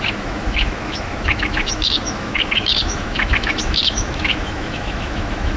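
Oriental reed warbler singing: a quick run of short, loud notes, densest in the middle and stopping about four and a half seconds in.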